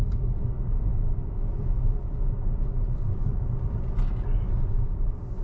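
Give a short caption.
Steady low road and tyre rumble inside the cabin of a Tesla Model X electric SUV cruising at about 35 mph, with no engine note.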